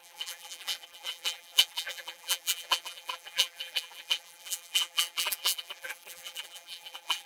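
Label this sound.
wooden pieces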